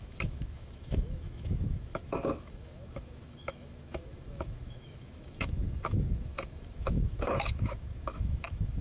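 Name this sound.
kayak gear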